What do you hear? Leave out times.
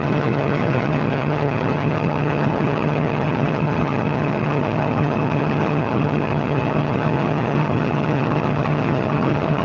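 Two-colour napkin making machine running at a steady speed, with its web feeding, flexographic printing, embossing and folding units. The noise is loud, even and unbroken, with a steady high tone running through it.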